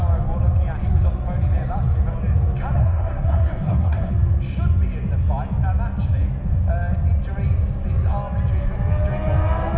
Silverstone Circuit, Towcester, UK - british motorcycle grand prix 2022 ... moto two ...
british motorcycle grand prix 2022 ... moto two free practice two ... dpa 4060s on t bar on tripod to zoom f6 ...
East Midlands, England, UK, August 2022